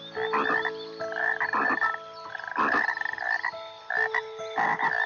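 Repeated animal calls, roughly one a second, with a high, fast-pulsing trill above them.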